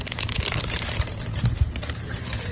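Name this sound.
plastic sleeve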